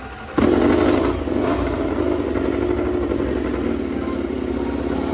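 Honda RC213V MotoGP race bike's V4 engine comes in suddenly about half a second in, then runs at a fast, steady pulse with no change in pitch.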